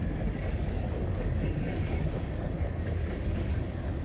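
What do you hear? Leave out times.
Freight train's covered hopper cars rolling past close by: a steady, loud rumble of steel wheels on rail with scattered clicks as the cars pass.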